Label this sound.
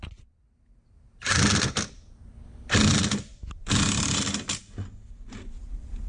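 impact wrench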